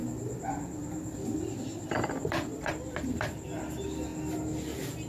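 A metal utensil clinking and tapping against a glass bowl, about five sharp clinks in quick succession near the middle, as avocado flesh is knocked off into the bowl.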